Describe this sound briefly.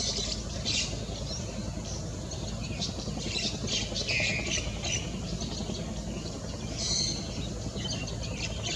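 Birds chirping and calling in short notes and brief trills, scattered through the whole stretch, over a steady low background rumble.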